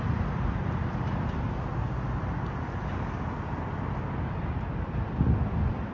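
Steady street traffic noise, a continuous rumble and rush of passing vehicles that eases off slightly toward the end.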